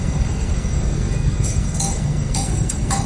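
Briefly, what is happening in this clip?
Scattered sharp metal clinks of a screwdriver and wrench against the water-pump housing of a Honda Vario scooter engine.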